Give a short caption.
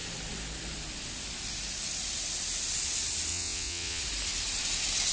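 Heavy rain falling on a wet road, a steady hiss.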